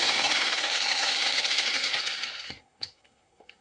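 Corded jigsaw cutting through a luxury vinyl flooring plank, its blade rattling rapidly and stopping about two and a half seconds in, followed by a couple of light knocks.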